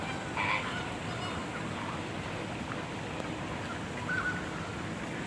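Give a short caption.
Flamingos honking: a few short goose-like calls spread through.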